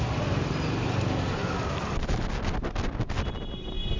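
Busy street noise, traffic and market bustle, for the first half; from about halfway it gives way to a run of sharp, irregular knocks and clacks, with a thin high steady tone near the end.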